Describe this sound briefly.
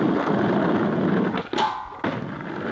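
Skateboard wheels rolling on asphalt, broken by sharp clacks of the tail popping, the board landing, and the trucks hitting and grinding a flat rail.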